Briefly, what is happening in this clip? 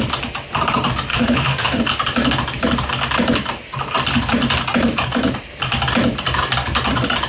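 Continuous fast typing on an IQUNIX A80 mechanical keyboard with Gateron Yellow linear switches and its stock spacebar: a dense run of key clacks broken by a few short pauses.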